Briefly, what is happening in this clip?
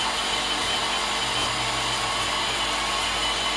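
5-axis CNC machining center milling a metal block under coolant: a steady whir of the spindle and cutting, with several constant whining tones over a hiss of coolant spray.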